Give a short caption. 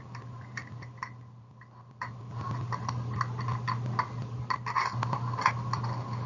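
Clicks, knocks and rattles of small hard objects such as beads and tools being handled and put away while a beading work area is tidied.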